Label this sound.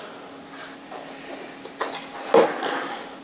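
cardboard box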